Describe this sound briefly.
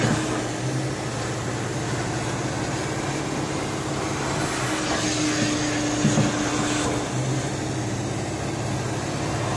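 Upholstery extractor's vacuum motor running steadily while its clear hand tool sucks across a wet cloth car seat.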